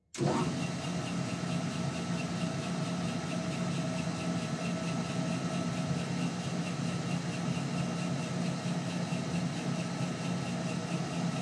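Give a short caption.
Metal lathe running at a steady speed, its motor and gear drive giving a constant multi-tone drone, while a knurling tool rolls a pattern into a new knob.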